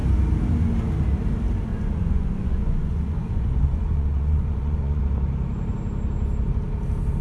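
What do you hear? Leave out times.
Cabin sound of an Alexander ALX400-bodied Dennis Trident double-decker bus on the move: heavy engine and drivetrain rumble.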